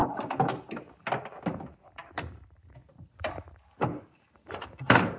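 A Bosch router on its metal mounting plate being lowered into a router table opening: a series of irregular knocks, clunks and scrapes as the plate is fitted and seated, the loudest knock about four and a half seconds in.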